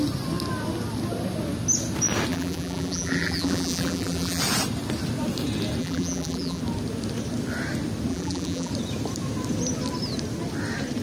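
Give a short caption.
Songbirds chirping steadily with short falling notes.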